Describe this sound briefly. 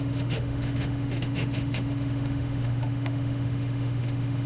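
Hand gouge paring shavings from a walnut spoon handle: a run of short scraping cuts and ticks over a steady low hum.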